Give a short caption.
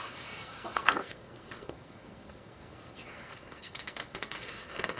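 A heavy page of a large hardcover photobook being turned and handled.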